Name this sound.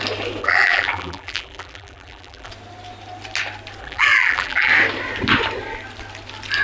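crow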